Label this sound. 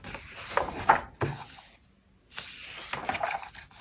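book pages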